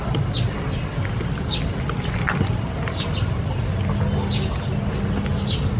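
Small birds chirping in short calls now and then over a low steady background, with one sharp click about two seconds in.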